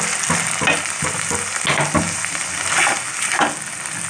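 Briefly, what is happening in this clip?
Thick cashew, poppy seed and sesame paste being stirred into hot oily masala in a nonstick frying pan.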